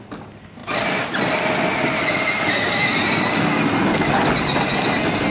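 Battery-powered John Deere Gator ride-on toy driving: its electric motors and gearboxes whine steadily and its plastic wheels rumble on asphalt, starting about a second in.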